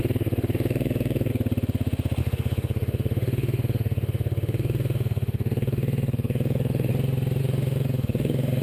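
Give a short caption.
Honda Rubicon ATV's single-cylinder engine running under load as it drives through mud and water.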